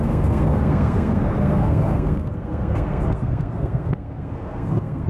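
Steady low outdoor rumble of distant motor traffic mixed with wind on the microphone, easing a little about halfway through.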